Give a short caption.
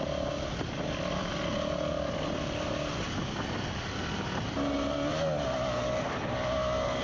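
Off-road engine running hard along a dirt track, its note stepping up and down as the rider works the throttle and gears, with wind rush on the microphone.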